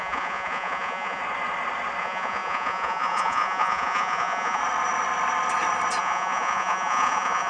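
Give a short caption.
Tsunami 2 sound decoder in an HO Athearn Genesis SD60E model locomotive playing a diesel engine sound through its small onboard speaker.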